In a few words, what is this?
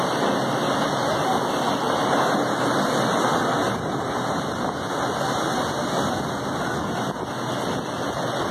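wind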